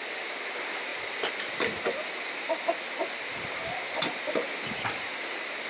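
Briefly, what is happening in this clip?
Chickens clucking now and then over a steady high hiss, with scattered clicks and a few sharp knocks.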